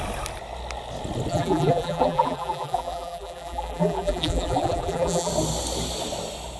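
Underwater ambience picked up through a camera housing: water gurgling and rushing, swelling twice.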